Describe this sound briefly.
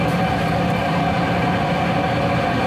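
Steady mechanical drone of commercial kitchen equipment running, a constant hum holding several fixed tones.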